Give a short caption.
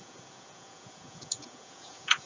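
Three faint computer mouse clicks, the last the loudest, over low room hiss.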